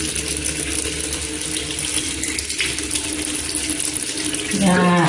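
Water running from a tap into a bathroom sink as a baby monkey's face is washed by hand. A short voice sound comes about four and a half seconds in.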